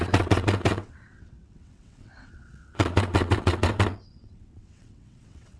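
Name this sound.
door knocking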